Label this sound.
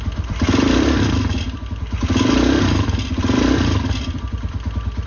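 motorcycle engine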